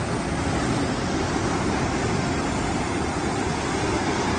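Steady rushing noise of breaking surf and wind, heaviest and most uneven in the low range, with no clear buzz from the drone.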